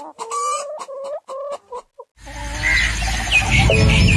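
A chicken clucking in a quick series of short calls. About halfway in, background noise rises with small birds chirping in a fast repeated pattern.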